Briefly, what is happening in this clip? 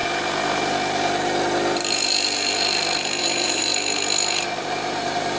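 Bench grinder running with a steady motor hum while a used Japanese chisel (nomi) is pressed to the spinning wheel in two spells.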